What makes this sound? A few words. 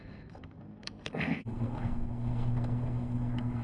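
boat motor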